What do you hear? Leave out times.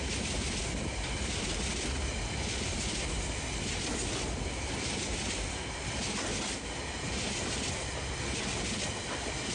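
Container freight train rolling past close by, its wagon wheels clattering over the rail joints in a steady, repeating clickety-clack over a constant low rumble.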